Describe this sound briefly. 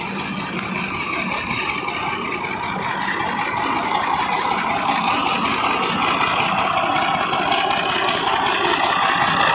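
Tractor engine running steadily, driving a canal water pump through its PTO shaft.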